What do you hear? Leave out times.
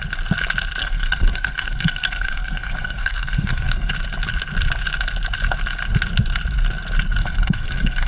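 Underwater sound picked up by a camera in a waterproof housing: a steady low rumble of moving water with frequent small clicks and crackles and a faint steady whine.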